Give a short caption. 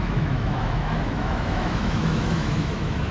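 Road traffic on a wide multi-lane city road: a steady rumble of cars passing.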